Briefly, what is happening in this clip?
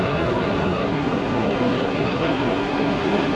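Street go-kart driving: a steady motor drone mixed with wind rushing over the microphone mounted on the kart.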